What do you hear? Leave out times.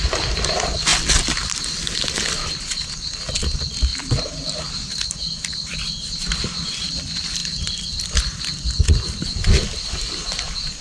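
Dry leaf litter rustling and crunching as gloved hands pick mushrooms from it, with a few louder crunches or thumps.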